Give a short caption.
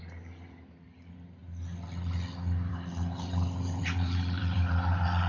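A single-engine light airplane's piston engine and propeller.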